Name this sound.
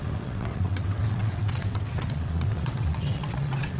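paint can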